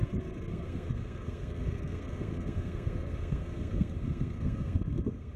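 Steady low rumble of a moving park steam train heard from aboard, with wind buffeting the microphone.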